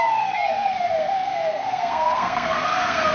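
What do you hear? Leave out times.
Emergency-vehicle siren with two patterns layered.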